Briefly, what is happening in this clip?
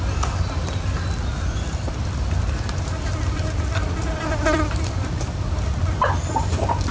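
Chickens pecking grain from a plastic feed tray: faint, scattered taps.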